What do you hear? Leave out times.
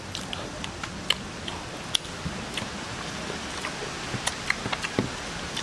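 Eating sounds from chewing and sucking on cooked chicken feet held by hand: scattered short clicks and smacks of mouth, lips and bone over a steady light background noise.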